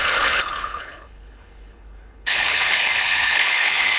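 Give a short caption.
Workshop machinery or a power tool running on metal, heard as a string of short clips that start and stop abruptly.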